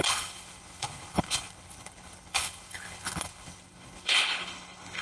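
Plastic spatula flipping pancakes in a ceramic nonstick frying pan: a handful of separate clicks and knocks against the pan, the loudest about four seconds in, over the faint sizzle of the pancakes frying.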